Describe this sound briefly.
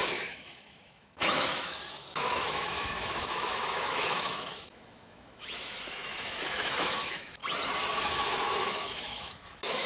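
Traction Hobby Founder II RC crawler's 550 brushed electric motor and geared drivetrain whining in repeated bursts under throttle, over a rough rushing noise. The sound stops and starts abruptly several times.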